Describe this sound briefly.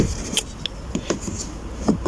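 Plastic trim removal tool scraping and levering at the edge of a car door's power window switch panel, with scattered small clicks and scrapes of plastic on plastic as the panel's clips are worked loose.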